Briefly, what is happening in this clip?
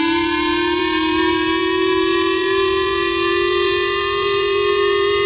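Japanese J-Alert warning siren.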